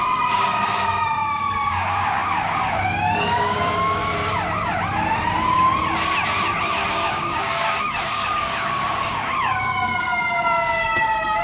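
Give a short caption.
Fire engine siren wailing, heard from inside the cab, several siren tones rising and falling in slow overlapping sweeps.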